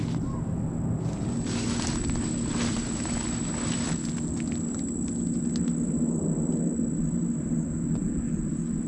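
Outdoor ambience: a steady low hum and a steady faint high whine, with brief rustling about one to four seconds in.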